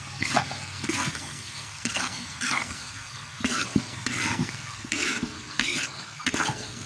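A metal spatula scrapes and tosses long beans in balado sauce around a large metal wok. The scrapes come roughly once or twice a second, over a light sizzle.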